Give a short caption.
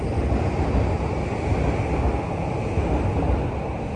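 A JR Yamanote Line E235-series electric commuter train pulling out of the station. Its traction-motor whine rises in pitch as it speeds up, and the wheel and rail rumble grows louder. A steady high-pitched whine runs on above it.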